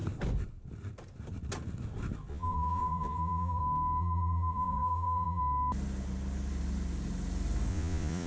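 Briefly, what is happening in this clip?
Volkswagen Routan minivan: a few knocks and clicks from the doors.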